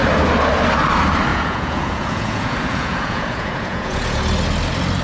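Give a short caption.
Street traffic: motor vehicles passing.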